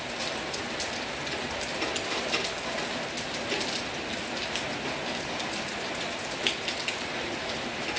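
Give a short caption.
Heavy rain falling steadily: a dense, even hiss with many sharp drop ticks throughout.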